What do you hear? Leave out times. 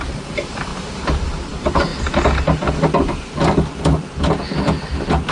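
Irregular clicks, knocks and scrapes of hands working among the rubber intercooler hoses, clamps and plastic parts of a jet ski's engine compartment.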